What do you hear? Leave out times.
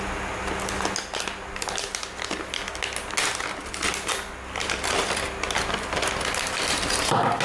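Plastic pen pouch being opened and handled, crinkling and rustling, with irregular clicks of plastic gel pens knocking together as they come out onto the table.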